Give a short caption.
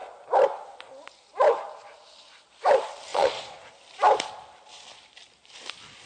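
Young mountain cur barking over and over at the base of a tree, in quick runs of barks broken by short pauses: the pup is barking treed, signalling game up in the tree.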